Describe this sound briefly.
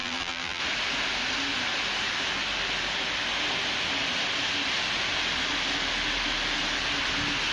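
Torrential cloudburst rain pouring down in a steady, loud hiss.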